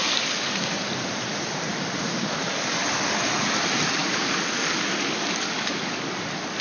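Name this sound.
ocean waves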